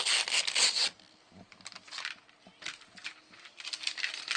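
A foil LEGO Ninjago minifigure pack crinkling loudly for about a second as it is handled. Small plastic LEGO pieces then click and rattle in a plastic tray, and another short burst of foil crinkling comes near the end.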